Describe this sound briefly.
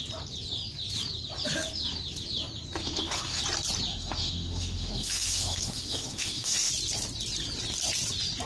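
Water poured from a plastic scoop splashing over a horse's coat and onto the wet ground.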